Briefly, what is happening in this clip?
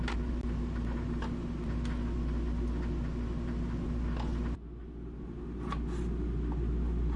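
Knife clicking and tapping on a plastic cutting board in short, scattered strokes, over a steady low machine hum.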